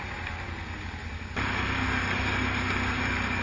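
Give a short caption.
Can-Am ATV's 1000 cc V-twin engine running at low, fairly steady revs while riding, its pitch rising and falling a little.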